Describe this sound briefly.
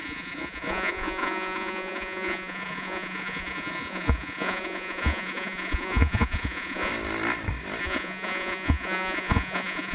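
Dirt bike engine revving up and down as the bike is ridden hard over rough, rocky ground, with frequent sharp clattering knocks from the jolts of the terrain.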